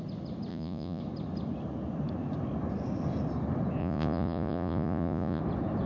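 Rumble of an Atlas V rocket's RD-180 first-stage engine heard from miles away as it climbs after liftoff, growing steadily louder.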